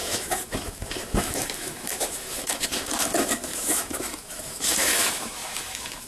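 Cardboard box flaps being pulled open and plastic bubble-wrap packing being handled: scattered scrapes, rustles and crinkling, with a sharp knock about three and a half seconds in and a longer rustle around five seconds.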